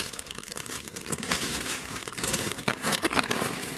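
Thin plastic bag crinkling and rustling as it is folded open by hand, a dense run of quick crackles.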